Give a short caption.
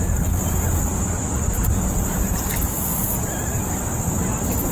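High-pitched insect trilling, typical of crickets: one steady trill.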